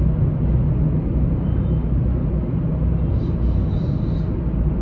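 Steady low background hum, with a short scratchy squeak of a dry-erase marker writing on a whiteboard about three and a half seconds in.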